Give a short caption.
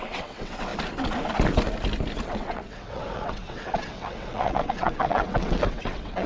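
Scott Ransom full-suspension mountain bike riding down rocky dirt singletrack: tyres crunching over dirt and rock, with frequent rattles and knocks from the bike, loudness swelling and easing as the terrain changes.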